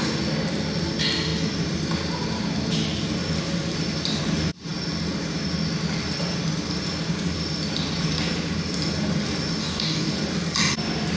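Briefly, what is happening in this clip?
Crackling-fire soundscape of a light-and-sound bonfire installation.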